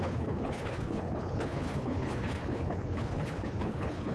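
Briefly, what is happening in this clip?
Freight train of open hopper wagons rolling past, a steady rumble with the wheels clicking and clattering irregularly over the track.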